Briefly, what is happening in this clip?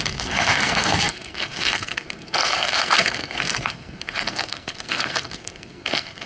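Aluminium foil being folded and crimped by hand into a packet, crinkling irregularly on and off.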